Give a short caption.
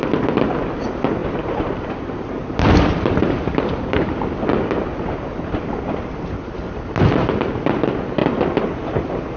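Aerial firework shells bursting.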